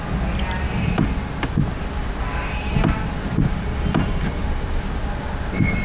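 Computer mouse clicking: six short, sharp clicks at uneven intervals over faint room noise.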